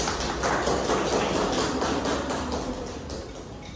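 A group of people clapping, a dense patter of hand claps that dies away near the end.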